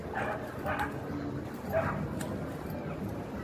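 A dog barking three short times over the murmur of passers-by talking.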